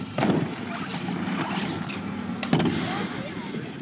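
BMX bike riding a skatepark ramp: tyres rolling on the ramp surface, with sharp knocks as the wheels hit the ramp about half a second in and again near three seconds.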